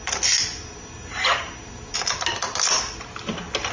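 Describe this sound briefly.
Hands handling metal parts on a machine fixture plate.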